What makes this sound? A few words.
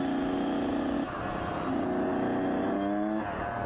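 dirt bike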